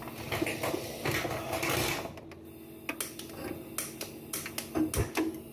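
Gas hob burner being lit: some handling and hiss first, then a run of sharp ticking clicks from the spark igniter until the burner catches near the end.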